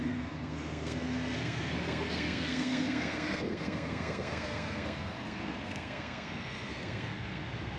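Steady engine drone with a low hum that holds and shifts slightly in pitch, over an even background hiss.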